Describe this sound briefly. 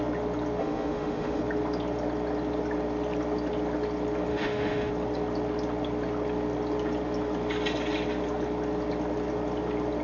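Home aquarium filter running: water trickling and splashing steadily into the tank, over a steady pump motor hum.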